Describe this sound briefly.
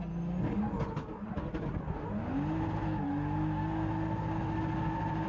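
Drift car engine revving hard: the pitch climbs and dips several times and is held at high revs for long stretches in between.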